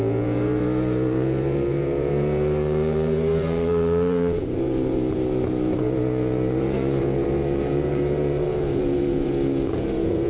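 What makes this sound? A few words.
motorcycle engine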